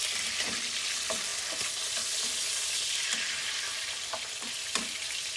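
Chicken pieces sizzling in butter in a non-stick wok as they brown, with a plastic slotted spatula scraping and tapping the pan while they are stirred. A sharper knock about four and a half seconds in.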